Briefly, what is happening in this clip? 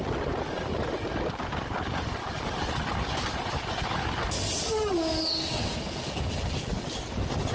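Steady rumble and rattle of a moving Indian Railways express passenger train, heard from its open coach door.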